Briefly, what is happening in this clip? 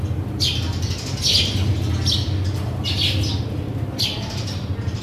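Sparrows chirping over and over, a steady run of short, sharp chirps with occasional wing flutters as birds fly in. A low, steady rumble runs underneath.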